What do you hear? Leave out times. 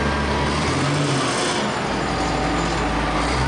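Diesel engines of snow-removal motor graders running, their pitch rising and falling several times as the revs change.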